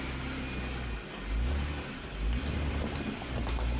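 Jeep Wrangler engine working at low revs, rising and easing in short stretches as it crawls over a rocky, washed-out trail in a tight turnaround, with a few clicks and knocks from the tyres on loose rock.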